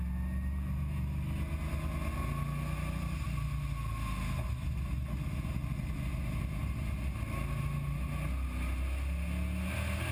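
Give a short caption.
Race car engine accelerating hard around a track lap, its note rising and falling with throttle and a gear change, under heavy wind noise on the camera microphone that grows as the speed climbs.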